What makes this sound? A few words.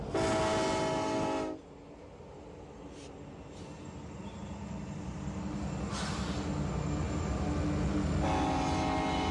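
train horn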